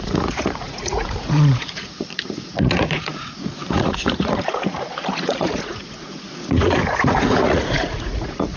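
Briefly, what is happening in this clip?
Plastic kayak being worked through shallow, grassy water: irregular knocks of the paddle and gear against the hollow hull, with bursts of splashing and grass rustling along the sides.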